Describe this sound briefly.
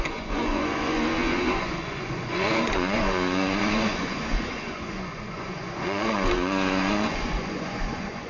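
Honda CRF250R four-stroke single-cylinder motocross bike engine, revving up and dropping back again and again as the bike accelerates and shifts.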